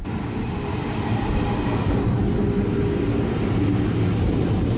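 Electric commuter train running past at close range along a station platform: a loud, steady rumble of wheels and motors.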